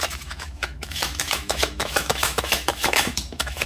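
A deck of oracle cards being shuffled by hand: a quick, uneven run of crisp card flicks and riffles, densest and loudest in the middle.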